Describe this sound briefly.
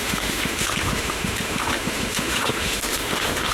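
Bare feet squelching and splashing through wet mud and shallow muddy water: a string of wet sucking steps and small splashes.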